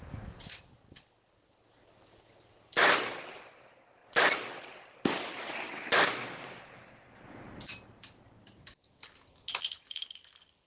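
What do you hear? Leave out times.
Smith & Wesson Model 19 .357 Magnum revolver fired shot after shot, each shot sharp with a brief ringing echo: one string of shots, a pause.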